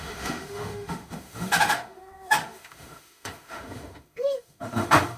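Metal clanks and scraping as ashes are cleared from the firebox of a sheet-metal wood stove, with several sharp knocks.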